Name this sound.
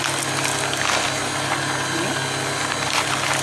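pouring chocolate chips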